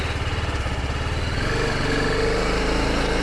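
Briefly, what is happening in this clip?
BMW motorcycle engine running at low road speed.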